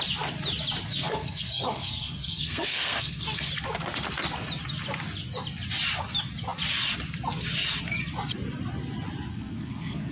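Freshly restored kitchen knife slicing through a sheet of paper in four short swishes, about two and a half, five and a half, six and a half and seven and a half seconds in, as a sharpness test. Under it, rapid high chirping of birds that dies away about halfway through.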